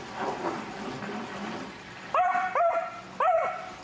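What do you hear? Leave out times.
A large dog barking.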